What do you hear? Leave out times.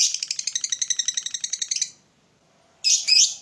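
Lovebird's rapid chattering trill.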